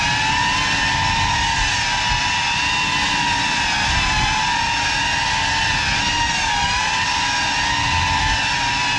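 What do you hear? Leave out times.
GEPRC Cinelog35 cinewhoop's brushless motors and ducted propellers whining steadily as the drone cruises.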